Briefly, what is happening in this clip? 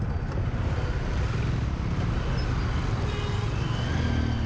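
Steady, loud wind rumble on the microphone of a motorbike moving at speed, over scooter engine and road-traffic noise.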